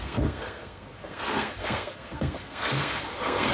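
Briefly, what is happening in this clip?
A few soft thumps as a person shifts and kneels on a carpeted floor.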